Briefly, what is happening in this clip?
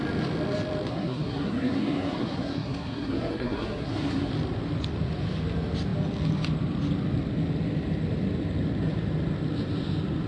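Steady indoor room noise, a low hum and hush with faint voices in the background.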